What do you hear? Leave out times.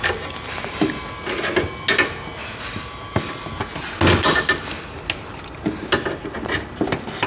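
Small hand snips cutting away pieces of plastic: a string of sharp, irregular snips and snaps.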